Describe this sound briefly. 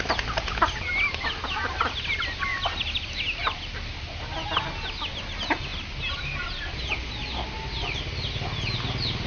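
Domestic chickens clucking and cheeping, a steady stream of many short quick calls, over a low steady rumble.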